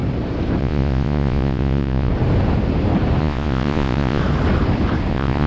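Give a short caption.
Wind buffeting a GoPro's microphone while skiing fast down a groomed piste, a steady loud rush. The skis hiss and scrape over the packed snow.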